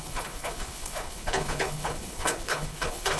Šlavantai, Lithuania - House porch after the rain
Water dripping around a house porch after the rain. Recorded with ZOOM H5.
Lazdijų rajono savivaldybė, Alytaus apskritis, Lietuva